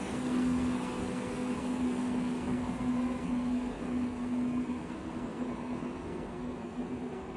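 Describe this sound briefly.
Madrid Metro series 2000B train pulling out of the platform and running away down the track.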